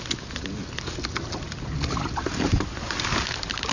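Clicks and knocks from handling on a Skeeter bass boat's deck as a latch on the gunwale is worked, with a couple of louder thumps, the loudest near the end.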